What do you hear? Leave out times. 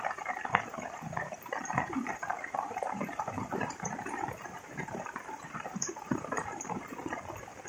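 Steady rain falling on leaves and a wet path, with many irregular close drops hitting near the microphone.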